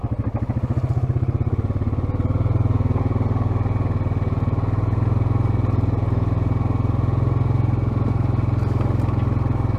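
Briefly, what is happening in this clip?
ATV engine running at a steady throttle under way.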